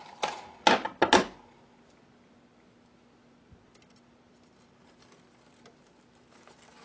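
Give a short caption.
Thin metal wire being handled and snipped with cutters: a few sharp metallic clicks and snaps.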